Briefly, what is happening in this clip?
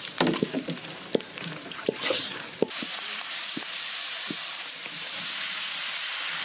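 Dried red chillies frying in hot oil in a large metal pan, sizzling steadily.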